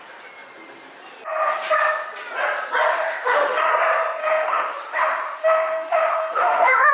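Several shelter dogs barking at once. The barking breaks out about one and a half seconds in and keeps going in a dense, overlapping chorus, with high yelps that rise and fall near the end.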